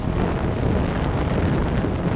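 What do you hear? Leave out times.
Camera drone's rotors running steadily, heard from a camera mounted on it, with wind rushing over the microphone.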